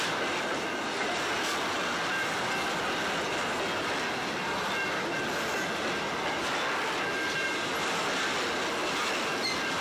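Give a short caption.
Aurizon grain hopper wagons rolling past at close range: a steady rumble of steel wheels on rail, with wheel clicks and a faint high squeal that comes and goes.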